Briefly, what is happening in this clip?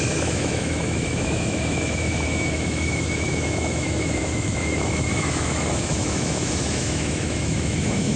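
Motorcycle running steadily at road speed with heavy wind buffeting on the microphone: a constant low engine rumble under a thin high whine that slowly wavers in pitch.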